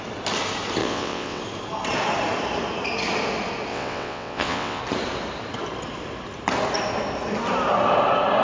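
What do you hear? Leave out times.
Badminton rally in a large indoor hall: a series of sharp racket strikes on the shuttlecock, with players' voices calling out between the shots.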